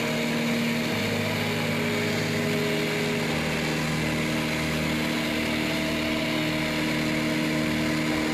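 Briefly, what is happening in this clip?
Cessna 180 floatplane's engine and propeller in cruise flight, heard inside the cabin as a steady, unchanging drone.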